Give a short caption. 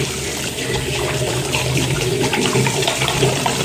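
Tap water running steadily into a bathroom sink, with hands rubbing a wet bar of soap under the stream.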